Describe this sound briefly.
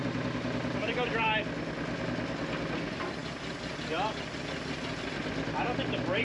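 The 292 straight-six engine of an old GMC P15 step van idling steadily while it warms up after a revival start. It runs a little rough, and the owner suspects the engine is hurt.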